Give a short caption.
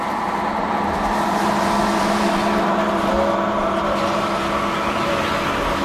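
Experimental drone score.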